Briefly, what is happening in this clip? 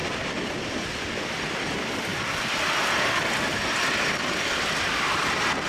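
GE90 turbofan engines of a Boeing 777-200ER on final approach and landing.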